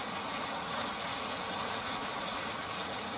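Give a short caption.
Sliced onions and pork sizzling steadily in a frying pan as they are stirred with chopsticks, over a steady mechanical hum.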